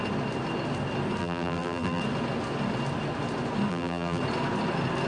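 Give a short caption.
Metal lathe running under power for a thread-cutting pass in an aluminum rod, a steady gear whine with a regular rapid clicking.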